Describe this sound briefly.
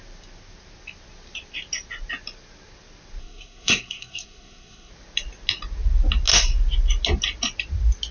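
Small scattered clicks and taps of hands handling a phone display assembly and a precision screwdriver on a silicone repair mat. There are a few sharper clicks and some soft thumps as parts are set down.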